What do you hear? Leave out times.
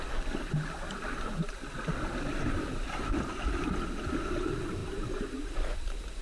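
Muffled underwater sound from a camera held below the surface.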